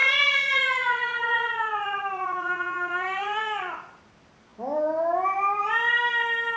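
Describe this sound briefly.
Tabby domestic cat yowling at its own reflection in a mirror, which it takes for a rival.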